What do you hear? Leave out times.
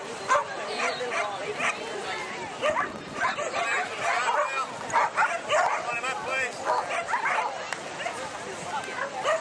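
Several dogs barking and yipping over and over, short sharp barks coming thick and fast, with the chatter of a crowd of people underneath.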